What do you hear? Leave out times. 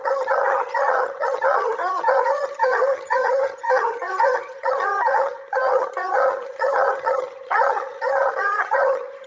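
Two coonhounds barking treed at the base of a tree.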